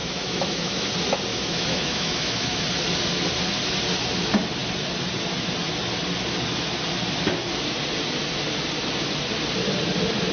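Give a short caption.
Food sizzling steadily as it cooks.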